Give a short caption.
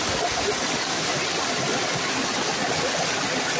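Mountain stream pouring down a small rocky cascade between boulders: a steady rushing of water.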